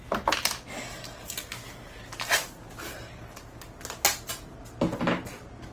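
Adhesive tape ripped off its roll and torn into strips: a series of short, sharp rips.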